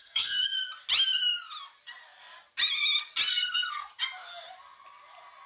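American Staffordshire terrier puppy screaming: four loud, high-pitched yelps in two pairs, then a thinner, quieter steady whine. It is crying to be let out of its crate.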